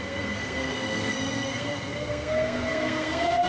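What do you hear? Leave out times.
Southern Class 377 Electrostar electric multiple unit pulling away from the platform, its whine rising in pitch as it gathers speed.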